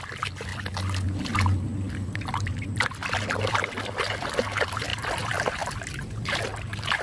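Muddy, foamy water sloshing and splashing in a plastic basin as a hand swishes back and forth through it, an irregular run of small splashes.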